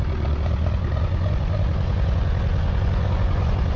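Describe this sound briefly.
Allis-Chalmers WD tractor's four-cylinder engine running with a fast, even low pulse. The owner says it runs poorly and the engine needs replacing.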